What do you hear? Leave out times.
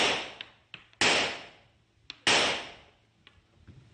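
Six pistol shots from a Rock Island Armory Tac Ultra FS HC, a double-stack 1911-style handgun, each echoing in the indoor range.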